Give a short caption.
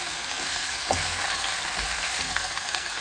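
Cime di rapa (turnip greens) sizzling in olive oil in a frying pan as a wooden spoon stirs and turns them: a steady frying hiss.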